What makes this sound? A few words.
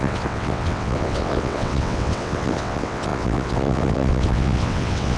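wind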